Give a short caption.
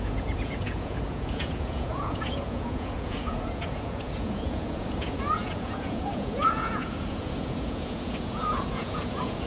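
A large flock of birds flies overhead, with scattered single calls throughout.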